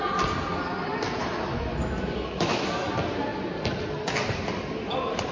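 Badminton racket strings striking a shuttlecock in a fast doubles rally: about six sharp, irregularly spaced hits, the loudest about two and a half seconds in, over murmuring voices.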